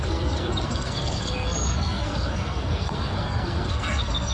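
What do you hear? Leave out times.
Scattered short bird chirps and sharp chip notes from small songbirds.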